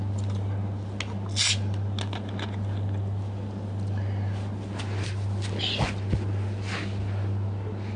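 Plastic soft-drink bottle of Mountain Dew being handled and drunk from: a short burst of noise just under one and a half seconds in, then small clicks and a couple of soft knocks about five and a half seconds in, over a steady low hum.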